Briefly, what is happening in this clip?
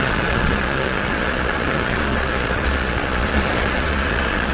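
Kia Bongo III refrigerated truck's engine running as the truck drives slowly around inside a large shed.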